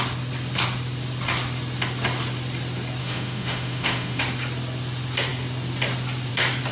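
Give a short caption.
Chef's knife dicing a red onion on a plastic chopping board.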